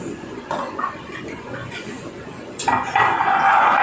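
Steel tea strainer and drinking glass clinking and scraping as milk is strained into the glass, with a small click early and a louder clattering stretch in the last second or so.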